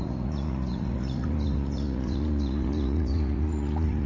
Chastre, Belgique - Orne river
A plane, a train going to Namur and a quiet river called Orne.